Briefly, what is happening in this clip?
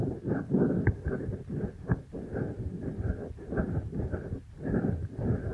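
Hands cupping and rubbing over the silicone ears of a binaural microphone.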